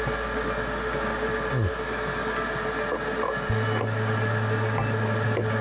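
Steady hum of a vacuum holding negative pressure in a poly tank, with a few light clicks and taps in the second half as a valve is turned into the tank's bottom opening by hand.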